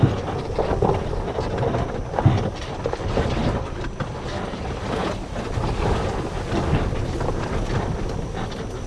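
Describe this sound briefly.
Golf cart driving over rough grassy ground: steady running noise with rattling, and a few sharp knocks from bumps early in the ride. Wind buffets the microphone.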